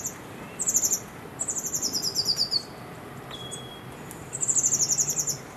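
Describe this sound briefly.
Small songbirds chirping: many short, high-pitched notes, a lot of them sweeping down in pitch, come in quick phrases one after another.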